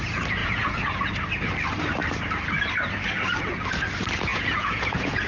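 A large flock of broiler chickens in a poultry shed clucking and chirping, many small calls overlapping.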